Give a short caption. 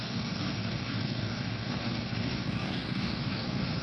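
Engine of a homemade helicopter running steadily on the ground with its main rotor spinning.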